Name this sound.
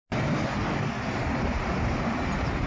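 traffic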